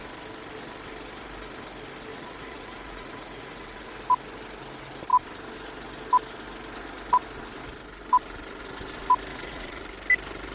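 Old film projector running steadily under a countdown-leader beep: six short beeps of the same pitch a second apart, then one higher-pitched beep a second later.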